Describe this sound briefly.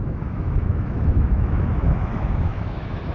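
Boeing B-52 Stratofortress's eight jet engines at takeoff power through the takeoff roll and lift-off.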